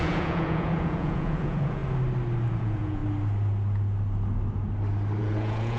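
Peugeot 208 GTi's 1.6-litre turbocharged four-cylinder through a decat Milltek exhaust with a valved Vittorelli muffler, heard from inside the cabin while driving. The engine drone drops in pitch about one and a half seconds in, then holds steady over road noise.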